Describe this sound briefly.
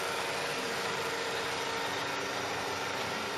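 Butler Elgamill CSN10 bed-type milling machine running a looped CNC program, its 15 hp spindle turning and its axes traversing. A steady machine hum made of several held tones, whose pitch pattern shifts a few times as the moves change.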